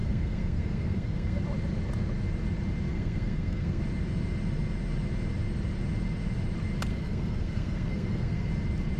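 Cockpit noise in a taxiing Gulfstream G650: a steady low rumble from the idling jet engines and airflow, with a thin steady high tone. A single sharp click comes about seven seconds in.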